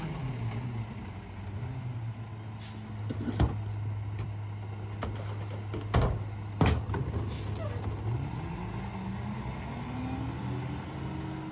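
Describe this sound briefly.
International garbage truck with a McNeilus rear-loader body.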